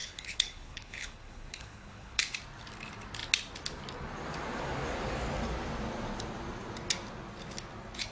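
A sharp blade trimming the flash off a cast plaster of Paris bolt head: irregular sharp clicks and scrapes as bits are shaved and snapped off. A broad rushing noise swells up in the middle and fades away.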